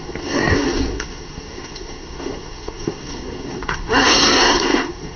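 A double-walled espresso glass set down on the worktop with a click, then quiet mouth sounds of tasting a sip of espresso, with one louder breath-like rush about four seconds in.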